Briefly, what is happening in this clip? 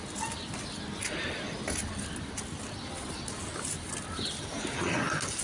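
Boerboel puppies play-fighting on grass, faint.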